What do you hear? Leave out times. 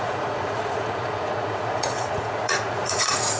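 A utensil clinking and scraping against a cooking pot as spaghetti is stirred and tossed with grated Parmesan.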